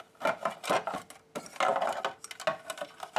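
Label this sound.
handling noise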